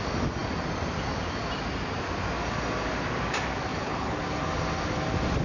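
Steady city traffic noise with wind buffeting the microphone, and a single sharp click about three and a half seconds in.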